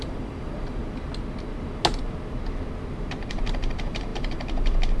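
Computer keyboard keys clicking: one sharp keypress about two seconds in, then a quick, growing run of taps, a key pressed over and over during the PC's boot to call up the F12 boot menu.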